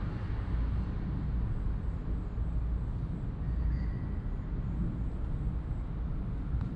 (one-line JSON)
{"title": "光復公園, Hsinchu City - Birds call", "date": "2017-09-21 05:49:00", "description": "in the park, Birds call, Binaural recordings, Sony PCM D100+ Soundman OKM II", "latitude": "24.80", "longitude": "120.99", "altitude": "32", "timezone": "Asia/Taipei"}